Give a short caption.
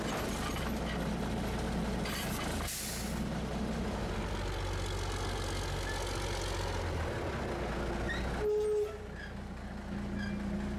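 1982 American LaFrance CTC garbage truck's diesel engine running as the truck pulls up.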